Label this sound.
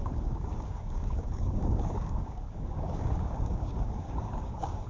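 wind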